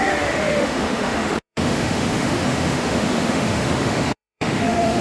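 Steady rush of creek water and a waterfall tumbling over rocks. It is broken twice by a brief moment of silence, and a faint short tone is heard near the start.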